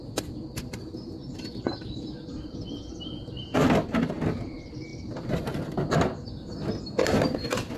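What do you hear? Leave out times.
Birds chirping in short, repeated phrases of quick high notes, over scattered small clicks.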